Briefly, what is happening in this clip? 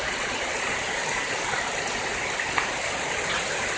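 Shallow river water running over rocks in small rapids, a steady rushing.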